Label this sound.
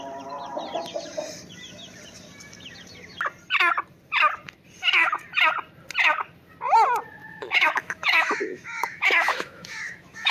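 bird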